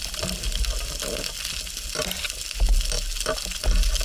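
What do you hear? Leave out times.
Underwater water noise picked up by a speargun-mounted action camera: a constant low rumble of moving water and bubbling, with irregular knocks and clicks from the speargun and spear shaft being handled.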